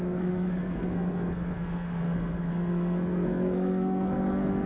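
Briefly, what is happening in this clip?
Renault Clio 182's 2.0-litre four-cylinder engine, with a cone-filter intake, heard from inside the cabin under hard acceleration.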